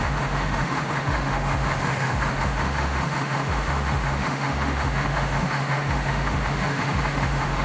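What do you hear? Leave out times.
A steady, unchanging engine idle with a fast, even low rumble.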